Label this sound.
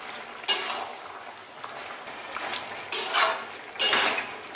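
spatula stirring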